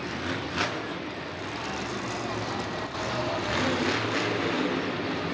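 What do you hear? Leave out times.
Monster truck engine revving hard, its pitch rising and falling, with several sharp bangs along the way.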